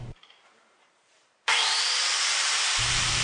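Angle grinder with a cutting wheel switched on after near silence, a whine rising as the wheel spins up about halfway in, then running with a steady high-pitched hiss.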